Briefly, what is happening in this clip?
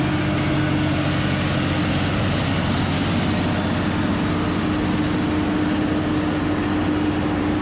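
Farm tractor engine running steadily under load while pulling soil tillage implements, a continuous hum with steady low tones.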